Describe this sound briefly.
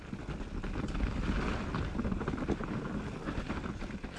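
Mountain bike riding down a dirt trail: a continuous rumble of tyres and bike over rough ground, with sharp knocks as it hits bumps and a few short falling squeals.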